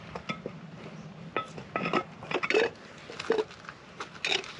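Camping breakfast gear being handled: irregular small clinks, knocks and rustles of a thermos, cups and food containers.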